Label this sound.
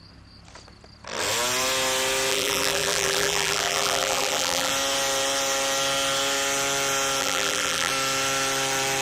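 model engine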